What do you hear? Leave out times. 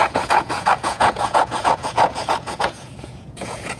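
Scissors cutting through a sheet of paper in a quick run of snips, with the paper rustling as it is moved.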